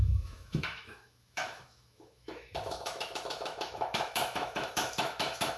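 A paint roller being worked back and forth in a paint tray to load it: a few knocks, then a quick run of rhythmic strokes about five a second for some three seconds.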